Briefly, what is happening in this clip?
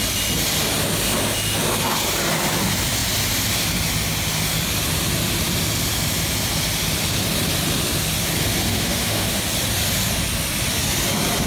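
Self-serve car wash pressure-washer wand spraying water onto a pickup truck's tyre, wheel well and door panels: a loud, steady hiss of high-pressure spray over a low hum.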